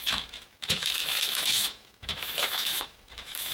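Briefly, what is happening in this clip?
Parchment paper crinkling and rustling in irregular strokes as a wooden rolling pin rolls cookie dough flat under the sheet.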